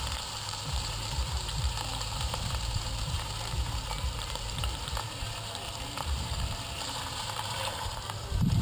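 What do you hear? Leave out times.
Pork roast searing in hot oil in a cast-iron Dutch oven.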